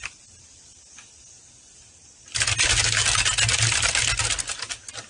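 Dense, rapid clicking over a low hum. It stops just after the start, then returns about two and a half seconds in, with a brief break near the end.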